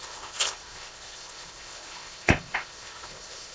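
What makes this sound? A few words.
frying pan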